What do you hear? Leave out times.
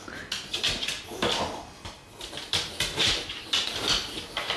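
Boxer dogs snuffling and sniffing at an orange on a tiled floor, with many short noisy snorts and clicks of claws and the fruit against the tiles.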